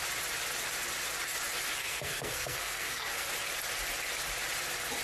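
Garlic, tomatoes and scallions sautéing in hot canola oil in a pan: a steady sizzle. A few light knocks of a cooking utensil against the pan come about two seconds in and again near the end, as the vegetables are stirred.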